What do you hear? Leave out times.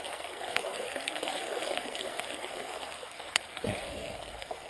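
Shallow creek water running and gurgling over sticks and grass tufts at a beaver dam, a steady rushing trickle. A few dull low bumps come through.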